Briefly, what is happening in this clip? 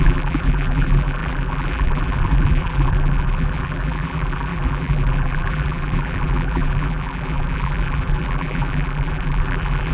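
Rushing water of a shallow river riffle with wind buffeting the microphone in an uneven low rumble.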